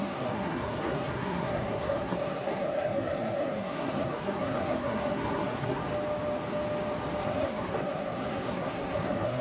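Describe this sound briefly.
Pull-up diaper production machine running on its trial run: a steady mechanical din with a steady whine through it.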